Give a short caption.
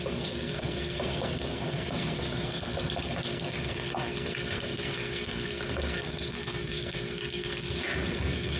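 Chopped garlic sizzling steadily in olive oil in an aluminium pan, stirred with a wooden spoon that scrapes and taps on the pan.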